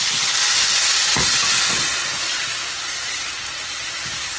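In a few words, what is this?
frying food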